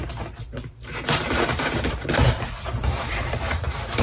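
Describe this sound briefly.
Corrugated cardboard mailer being opened by hand: the cardboard and its tape rubbing, scraping and tearing.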